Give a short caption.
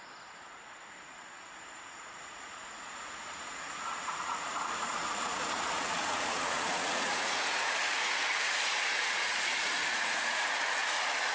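PKP Intercity passenger train hauled by an EP09 electric locomotive passing through a station at speed.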